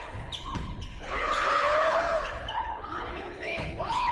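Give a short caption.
A volleyball being struck again and again during rallies in a gymnasium: sharp slaps of hands on the ball, echoing in the hall. Players and spectators shout.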